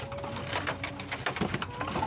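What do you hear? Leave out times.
Racing pigeons cooing in their loft, with several drawn-out, gliding coos.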